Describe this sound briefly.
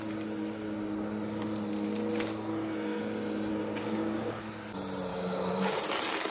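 Vacuum cleaner running, its motor hum dipping in pitch and recovering several times, with crackling ticks of fine dirt and grit being sucked up.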